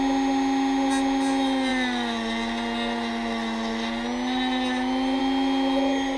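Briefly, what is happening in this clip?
Dremel rotary tool with a cut-off disc running at high speed, a steady whine whose pitch sags as the disc bites into the plastic speed-controller case.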